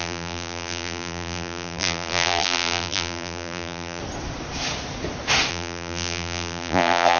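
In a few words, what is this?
broom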